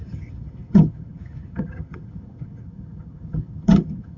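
Handling knocks from a heavy silver-plate silverware piece being set into a roller bracelet bending machine. There are two sharp knocks about three seconds apart, with a few lighter clicks between them.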